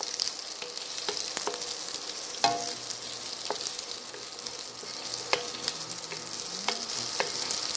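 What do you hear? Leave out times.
Chopped red and green bell peppers and onion sizzling as they are sautéed with garlic in oil in a nonstick pan. A wooden spatula scrapes and clicks against the pan as they are stirred.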